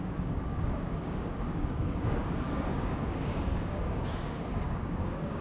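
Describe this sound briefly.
Steady low rumble of outdoor ambience, even in level throughout.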